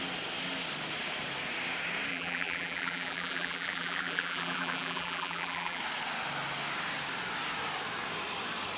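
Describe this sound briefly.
Turbocharged diesel pulling-tractor engine at full throttle under load as it drags the weight sled, with a loud high turbo whine over the engine's blare.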